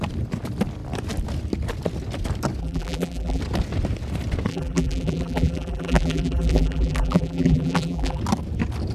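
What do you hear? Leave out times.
A horse walking on a field, its hooves clip-clopping in a steady stream of knocks.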